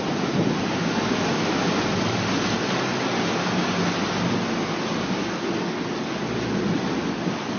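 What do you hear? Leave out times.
Steady rush of wind and sea on an open fishing boat, with wind buffeting the microphone.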